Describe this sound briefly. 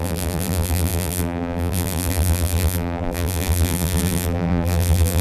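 Hand nail file rasping back and forth over a cured gel nail extension in quick, even strokes, with a few brief pauses, as the side of the nail is filed flat and thinned into shape.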